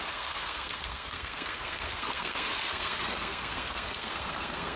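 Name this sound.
sea water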